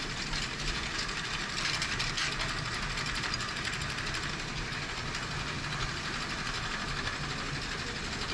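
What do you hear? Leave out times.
Hay bale elevator running, its chain and slats clattering steadily as it carries square hay bales up the incline.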